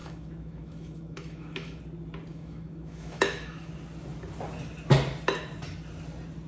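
A spatula scrapes thick cake batter out of a glass mixing bowl, with scattered clicks and taps of the utensil against the bowl, the loudest about three and a half and five seconds in. A steady low hum runs underneath, and the sound cuts off just before the end.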